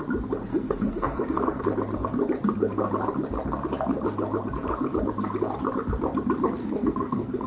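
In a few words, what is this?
bubbling water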